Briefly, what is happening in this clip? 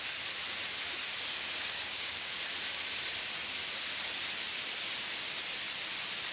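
Hail falling steadily, a dense hiss of hailstones striking the roof shingles and the ground.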